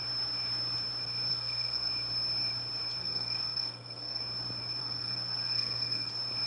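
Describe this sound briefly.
A steady high-pitched whine over a low hum and an even hiss, with no distinct events.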